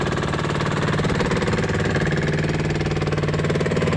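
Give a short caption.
Fishing boat's engine running steadily, a rapid even knocking drone.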